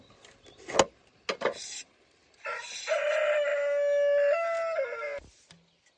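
A rooster crowing once, one long call of nearly three seconds that steps up in pitch and drops away at the end. Before it come a few sharp clicks and knocks from bamboo handwork.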